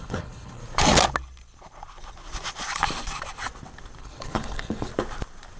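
Wires being hooked up to a battery by hand: a sharp click, then a louder short crackle about a second in, followed by rustling and small knocks of handling.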